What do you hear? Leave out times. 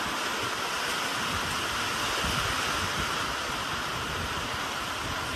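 Heavy monsoon rain pouring down, a dense, steady hiss of rain on the road and wet surfaces.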